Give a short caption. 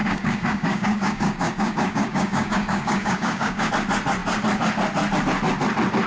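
Southern Region steam locomotives, an 'N' class 2-6-0 and a 'West Country' Pacific, starting a heavy express from a standing start up a steep 1 in 37 climb.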